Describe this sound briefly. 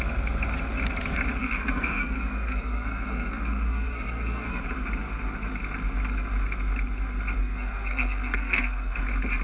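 Side-by-side UTV engine running as the machine drives along a muddy trail, heard from on board.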